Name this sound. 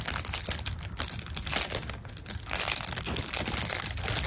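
shrink wrap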